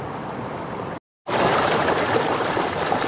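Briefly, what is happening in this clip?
A river rushing steadily.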